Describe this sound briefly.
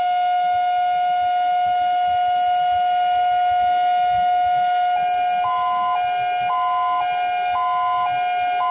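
Fire station siren sounding one long, steady, unwavering tone: the commemorative siren signal.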